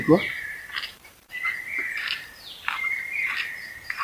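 Birds calling: three bursts of high chirps built around a held high note, with short sweeping calls mixed in.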